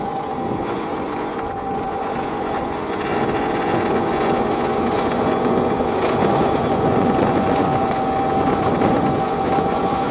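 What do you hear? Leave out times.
Two-stroke engine of a Yamaha TZR / MBK X-Power bored out to 90 cc, running under way, heard from on board the moving bike.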